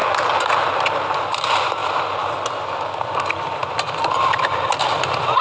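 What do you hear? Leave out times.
Sharp clicks of rackets striking a shuttlecock and squeaks of shoes on the court mat during a badminton rally, over a steady hum of the hall.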